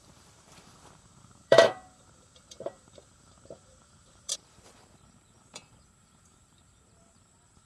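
A loud metallic clank that rings briefly, followed by several lighter clinks and knocks: a cast-iron Dutch oven and its wire bail handle being handled onto a steel propane burner stand.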